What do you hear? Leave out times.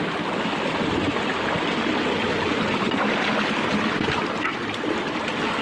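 Shallow stream running and trickling over rocks.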